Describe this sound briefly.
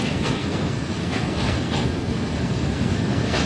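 Passenger train running at speed, heard from a coach window: steady rumble and wind with the clickety-clack of wheels over rail joints.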